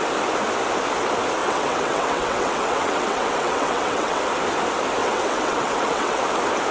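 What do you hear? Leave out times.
Steady rushing noise like flowing water throughout.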